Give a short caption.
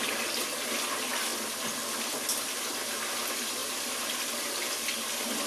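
A couple of knocks from a wooden spoon in a plastic bowl.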